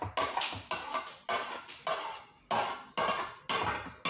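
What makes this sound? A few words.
dishes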